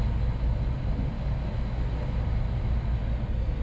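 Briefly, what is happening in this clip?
Scania P380 dump truck on the move: a steady low diesel rumble mixed with road and rattle noise, with a few brief knocks.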